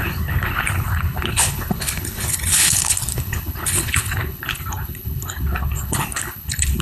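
A person chewing a mouthful of rice and vegetables, with small clicks of a metal spoon against a plastic bowl.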